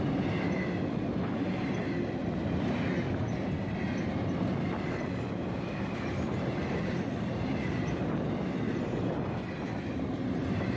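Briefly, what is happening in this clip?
Intermodal freight train cars, double-stack containers and trailers on flatcars, rolling past close by: a steady loud rumble and clatter of steel wheels over the rails, with brief high wheel squeals now and then.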